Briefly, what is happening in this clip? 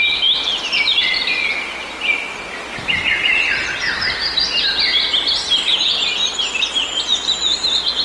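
Songbirds singing: an almost unbroken run of high chirps and rapid trills.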